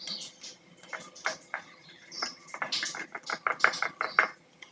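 Wire whisk mixing flour and liquid in a glass bowl: faint clicks and taps of the metal wires against the glass, coming quickly from about three seconds in.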